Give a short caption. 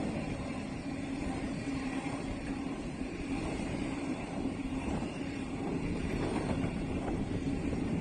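Container wagons of an intermodal freight train rolling past close by at steady speed: a continuous rumble of steel wheels on rail with a steady hum and constant fine clicking from the wheels and couplings.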